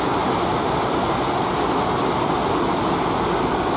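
Steady rush of ocean surf with waves breaking.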